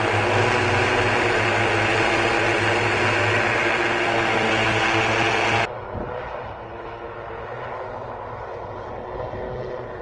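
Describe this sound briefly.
Propellers and brushless electric motors of the eight-rotor Jetson One personal air vehicle whirring in flight.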